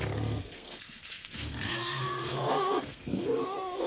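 Wild boar grunting and growling: a run of low, rough calls, with a few short high squeaks about one and a half seconds in.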